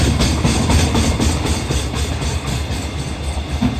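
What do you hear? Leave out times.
Container flat wagons of an electric-hauled freight train rolling past at speed: a continuous low rumble with intermittent sharp clacks as the wheels cross rail joints.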